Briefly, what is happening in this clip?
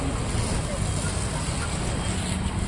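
Road traffic passing close by: engines of scooters, cars and trucks over a steady road noise, with people's voices in the background.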